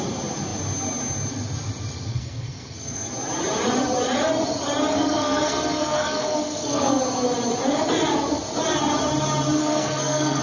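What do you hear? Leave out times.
Top Spin thrill ride's drive machinery whining as the arms swing the gondola, its pitch rising and falling with the ride's speed.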